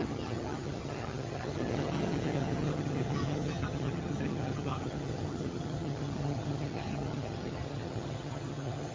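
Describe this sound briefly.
Dark-ride boat ambience: a steady low hum under a general haze of noise with faint, indistinct voices.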